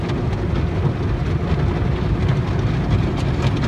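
Automatic tunnel car wash heard from inside the car: soapy water and cloth wash strips sweeping over the windshield and roof, a steady deep rushing noise.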